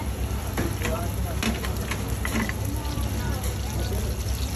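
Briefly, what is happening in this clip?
Open-air market background: indistinct voices of people around the stall over a steady low rumble.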